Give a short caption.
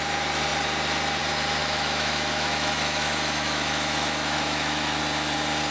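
Wood-Mizer LT40 Wide band sawmill running steadily, its engine humming while the band blade travels through a white oak timber, with a constant hiss of the cut over the engine's drone.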